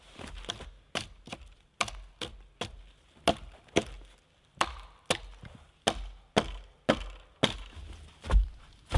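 Dry dead wood cracking as small branches are snapped off a standing-dead sapling: a quick series of sharp wooden cracks, about two a second, ending in two heavier, deeper thuds.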